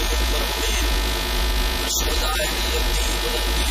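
Steady electrical buzz with mains hum, carried through the sound system, with a brief high hiss about two seconds in.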